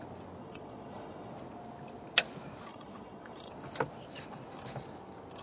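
Hand tools on the engine's 10 mm bolts as they are taken out: a few sharp clicks and clinks over a steady background hiss. The loudest click comes about two seconds in and another about three and a half seconds in.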